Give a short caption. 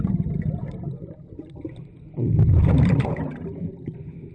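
Underwater recording of air bubbles rising past the microphone.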